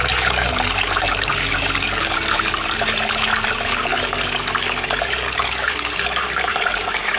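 Water from a small cement tabletop fountain splashing and trickling steadily as it falls off the ledges into its basin.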